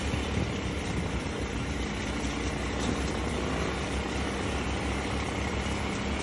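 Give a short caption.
Quad bike (ATV) engines running steadily while riding, a continuous engine drone.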